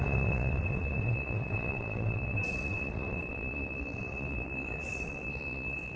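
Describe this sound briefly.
Subway train wheels squealing on the rails.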